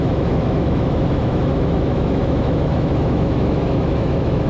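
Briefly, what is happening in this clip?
Helicopter in cruising flight heard from inside the cabin: a steady, loud drone of rotor and engine with several held low tones, unchanging throughout.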